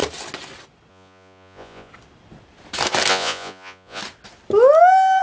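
Packing material rustling in a cardboard shipping box as a foam sheet is lifted out and the packing paper is handled, in two short spells with a pause between. Near the end a woman's voice rises into one long, high, wordless note, louder than the rustling.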